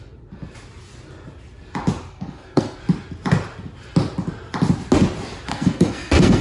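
Wrestling shoes stepping and stamping on a foam wrestling mat, with slaps and thuds against a leather grappling dummy during a throw drill. After a quiet start, a quick run of irregular thuds begins about one and a half seconds in and grows louder toward the end.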